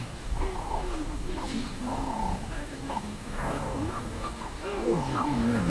Sebungwe River Mouth, Simatelele, Binga, Zimbabwe - Ambience near the new fish pond
Ambience at our arrival near the new fish pond build by the Tuligwazye Women's Group. Zubo Trust has been supporting the women in this new project.